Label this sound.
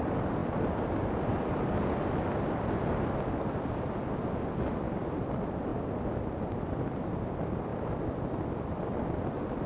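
wind noise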